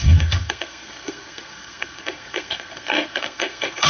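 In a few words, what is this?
VCR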